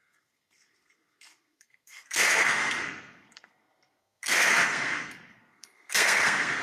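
Three single 9 mm shots from an Uzi submachine gun, about two seconds apart, each echoing through an indoor shooting range.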